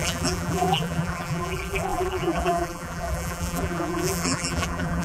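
Birds calling in the background, a string of short calls that bend up and down in pitch, over the faint crackle of fiberglass matting being pulled apart by hand.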